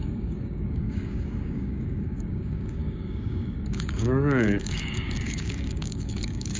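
Crinkling and tearing of a foil baseball-card pack wrapper, starting about halfway through, over a steady low rumble, with a short muttered voice sound.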